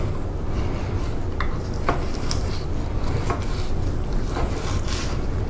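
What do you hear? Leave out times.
Fillet knife slicing and scraping through a mullet on a plastic cutting board.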